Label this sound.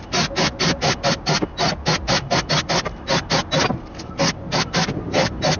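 wood rasping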